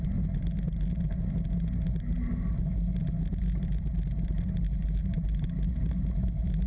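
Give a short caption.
Steady low rumble of wind buffeting and tyre vibration on a mountain bike-mounted action camera's microphone while riding down a gravel forest track.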